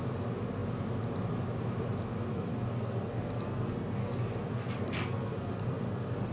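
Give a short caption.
Steady low electrical hum with hiss, the background noise of a desktop recording setup, with a few faint mouse clicks as line points are picked.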